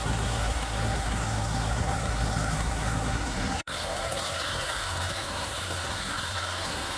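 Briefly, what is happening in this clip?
Massey Ferguson tractor's diesel engine running steadily while hauling a trolley heavily loaded with mud.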